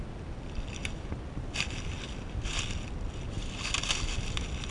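Footsteps crunching through dry leaf litter on a forest floor, about one step a second.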